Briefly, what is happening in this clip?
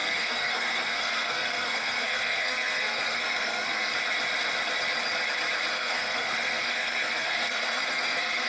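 A metal lathe running under power while turning a worn shaper part round again, heard muffled through the camera's protective housing.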